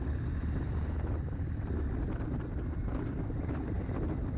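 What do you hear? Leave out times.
A Triumph Street Twin 900's parallel-twin engine running under way at a steady town speed. Heavy wind buffeting on the microphone lies over it.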